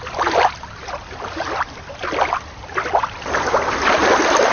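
Shallow water lapping and sloshing at the water's edge, with faint irregular splashes.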